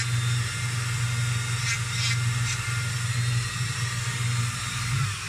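Flexible-shaft rotary tool running steadily, its fine engraving bit scratching lines into a small wood carving, with a few brief scratchy bursts about two seconds in. The motor stops near the end.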